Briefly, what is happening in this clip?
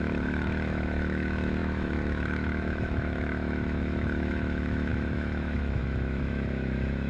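Polaris RZR side-by-side's engine running hard as it ploughs through deep water, with water spray hissing and splashing around the machine.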